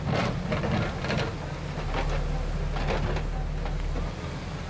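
Backhoe loader's diesel engine running steadily at a low hum, with several sharp knocks and clanks in the first three and a half seconds.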